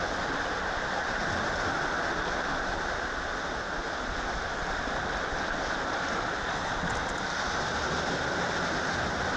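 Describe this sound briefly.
Sea surf: waves breaking and washing up a sandy shore in a steady rush that swells louder now and then as bigger waves come in.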